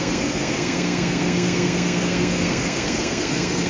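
Centrifugal dust-extractor fan of an industrial dust-collection system running in full operation: a steady rush of air with a low, even hum.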